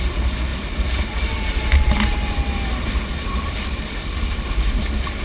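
Wind buffeting the microphone and water rushing past the hulls of a Hobie 16 catamaran under sail, a steady rumble with a wash of hiss. Two sharp knocks come close together about two seconds in.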